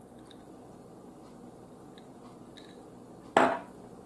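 A glass of iced drink set down on the table with one sharp clunk about three and a half seconds in. Before that the room is quiet, with a few faint ticks.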